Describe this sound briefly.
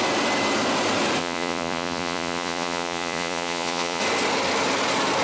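Case IH Axial-Flow 7010 combine with its 9.0-litre engine running close by: a loud, even rush of machinery with steady whines.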